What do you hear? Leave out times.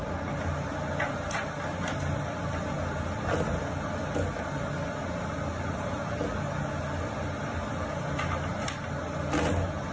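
Spring door stop being flicked by a cat's paw, twanging in short sharp strokes about a dozen times at irregular intervals.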